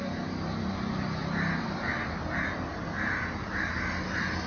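A bird giving a run of short harsh calls, about two a second, starting about one and a half seconds in, over a low steady hum.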